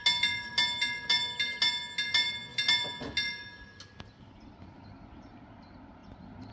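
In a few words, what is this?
crossing bell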